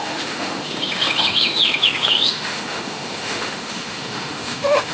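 A bird sings one short, faint phrase of quick chirping notes about a second in, over otherwise near-silent surroundings. A brief faint squeak follows near the end.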